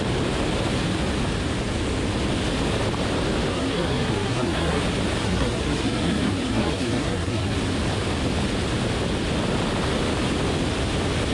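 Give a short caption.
Steady low rush of a Cessna 172 in flight on approach to landing: engine and propeller noise mixed with heavy wind buffeting on an outside-mounted microphone. It stays level throughout, with no change in engine note.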